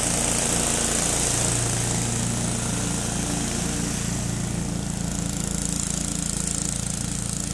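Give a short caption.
Old Ransomes 36-inch walk-behind mower running steadily under load as it cuts thick, matted field grass.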